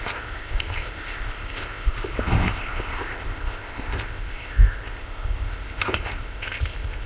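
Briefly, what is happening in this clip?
Shallow river water sloshing and splashing as someone wades in it.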